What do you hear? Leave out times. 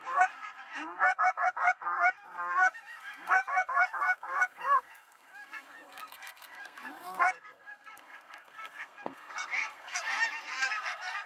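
Goose honking: runs of rapid short honks broken by brief pauses.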